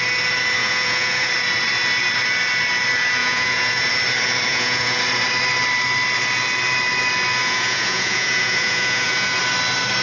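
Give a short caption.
Snik 10 hp electric chainsaw mill with automatic feed sawing pine: a loud, steady, high-pitched machine whine made of several even tones.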